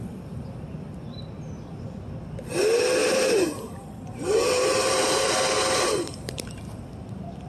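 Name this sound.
bubble gun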